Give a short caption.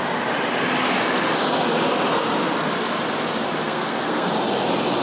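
Road traffic going by on a rain-wet street.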